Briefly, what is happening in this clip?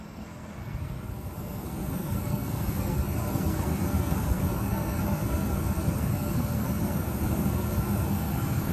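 Steady rushing test noise played through a passive 15-inch PA speaker while its frequency response is measured.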